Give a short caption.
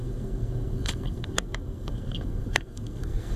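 Steady low rumble of a car's engine and tyres heard from inside the cabin while driving slowly, with a few scattered light clicks and ticks.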